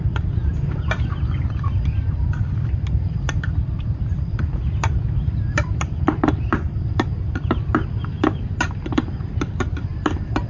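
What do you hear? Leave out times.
Metal ladle clicking and clinking against the pot rim and a ceramic bowl as broth is scooped and poured, in two bursts of rapid clicks, over a steady low rumble.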